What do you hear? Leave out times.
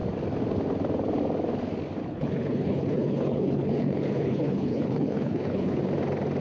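CH-53E Super Stallion heavy-lift helicopter hovering and lifting a slung load: steady rotor and turbine noise that swells and eases a little.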